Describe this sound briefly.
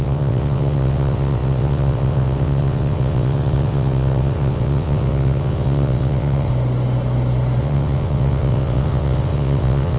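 Cessna P210N's six-cylinder turbocharged Continental engine and propeller droning steadily in cruise at 2500 RPM, heard from inside the cabin as a loud, constant low drone.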